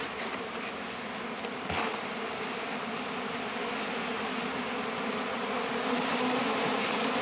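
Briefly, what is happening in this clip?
Honeybees buzzing thickly around an open hive as a frame of nurse bees is shaken out for a mite wash. A steady hum.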